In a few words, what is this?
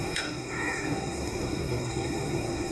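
room hum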